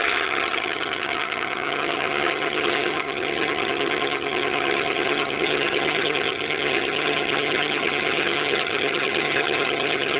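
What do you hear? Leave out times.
Mercedes-Benz W204 C63 AMG's 6.2-litre V8 starting cold, heard at its exhaust tips. A short crank, the revs flaring as it catches.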